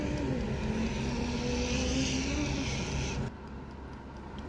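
Black + Decker air fryer running, its fan giving a steady whooshing hum with a wavering low tone over it. The sound drops abruptly to a quieter hum about three and a half seconds in.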